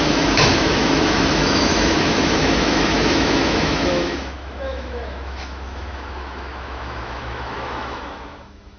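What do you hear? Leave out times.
Doosan Puma 2600 CNC lathe running.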